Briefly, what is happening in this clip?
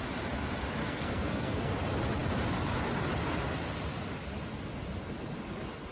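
Sea waves breaking on a rocky shore and washing up over sand.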